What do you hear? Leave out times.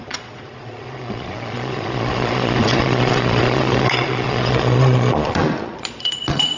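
Hammer blows on a red-hot steel double-bit axe head, sharp ringing strikes at irregular intervals with a metallic clink now and then.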